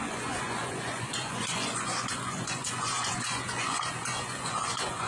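Chopsticks clicking and scraping against a stainless steel bowl as food is shovelled in: faint, irregular sharp clicks, a few close together.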